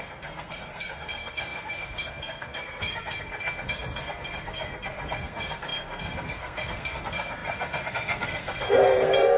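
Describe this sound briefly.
Steam locomotive hauling a passenger train, its exhaust beating rhythmically as it works towards the crossing.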